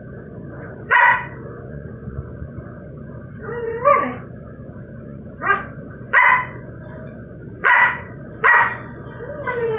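Siberian husky barking: about five short, sharp barks, with a wavering whine about three and a half seconds in and a falling whine near the end.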